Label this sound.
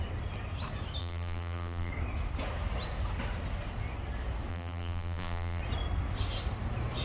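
bird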